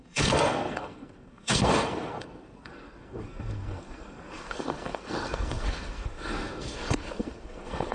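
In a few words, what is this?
shotgun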